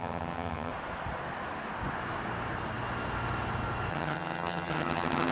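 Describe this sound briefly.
Jet airliner engines at an airport.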